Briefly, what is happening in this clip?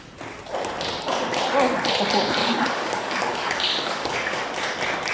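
Audience applauding.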